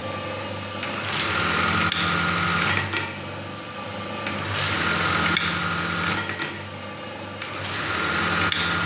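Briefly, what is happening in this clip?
A Brother 814 buttonhole sewing machine running under its motor on a test run.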